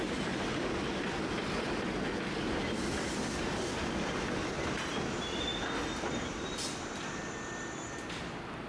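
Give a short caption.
Bombardier R62A subway train pulling into the station.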